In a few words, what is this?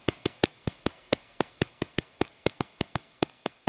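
fireworks cake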